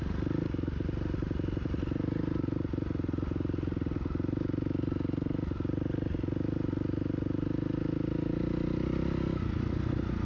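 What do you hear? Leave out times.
Dirt bike engine running at a fairly steady pitch while being ridden, with scattered light knocks and rattles.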